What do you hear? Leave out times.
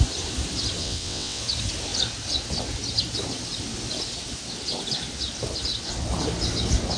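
Small birds chirping faintly: many short, high chirps throughout.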